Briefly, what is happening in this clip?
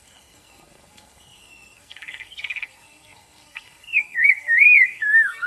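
Birdsong: a songbird sings a loud phrase of quick notes, each rising and falling, that step downward in pitch.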